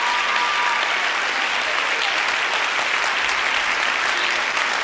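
Large audience applauding steadily, with a few voices calling out near the start.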